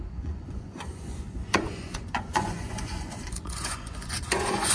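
Scattered light clicks and rubbing from a telescoping inspection mirror being handled and repositioned around a copper pipe joint, with a longer scrape near the end.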